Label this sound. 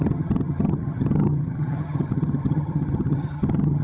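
motorcycle engine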